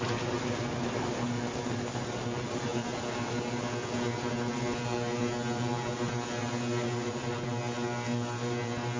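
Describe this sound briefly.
Morantz M-115 "Mighty One" ultrasonic cleaning tank running with a lawnmower submerged in its bath. It gives a steady hum with a buzzing stack of overtones over a constant hiss.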